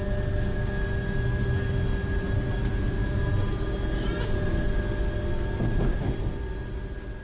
paris, noisiel, rer station
at the platform of the station, the arrival of a train - the opening of the waggon doors
Noisiel, France